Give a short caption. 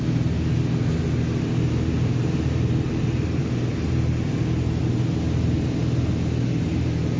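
Single-engine piston airplane's engine and propeller running steadily, heard from inside the cockpit as an even, loud drone with a regular low pulse.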